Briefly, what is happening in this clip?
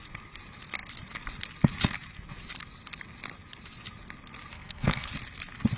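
Mountain bike rolling fast over a dirt trail: steady tyre and riding noise.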